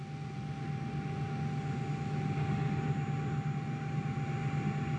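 A steady low hum with hiss and a faint steady high tone, growing gradually louder.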